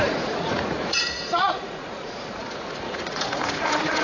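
Arena crowd noise with a single sharp metallic clang of the boxing ring bell about a second in, marking the end of the round; a voice calls out briefly just after.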